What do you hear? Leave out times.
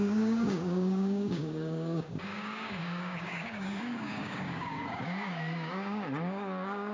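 Rally car engine revving hard, its pitch climbing and dropping again and again through rapid gear changes.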